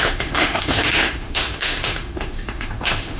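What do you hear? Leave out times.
Crinkling of a jerky bag as fingers rummage inside and pull out a piece.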